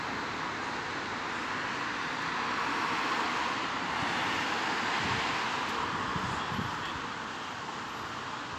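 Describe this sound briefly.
Road traffic passing on a city street: a steady rush of car tyres and engines that swells as vehicles go by.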